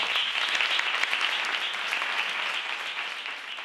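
Applause from a room of people and panelists, a dense steady clapping that starts to taper off near the end.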